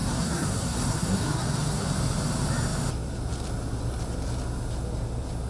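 Steady jet-turbine hiss and high whine of a parked airliner on the apron. About halfway through it cuts to a quieter low steady hum with a few faint clicks.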